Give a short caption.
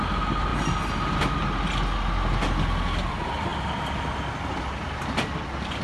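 Class 150 diesel multiple units moving slowly over curved pointwork: low diesel engine rumble with a steady high-pitched wheel squeal from the curves and scattered clicks of wheels over rail joints.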